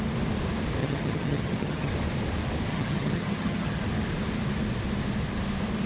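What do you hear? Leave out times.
A car driving steadily downhill, its engine, tyres and wind making an even, loud running noise.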